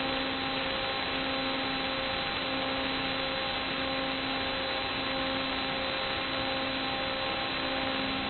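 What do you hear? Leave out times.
Steady electrical hum and hiss from the recording system, with several constant tones and a low tone pulsing on and off in a regular rhythm.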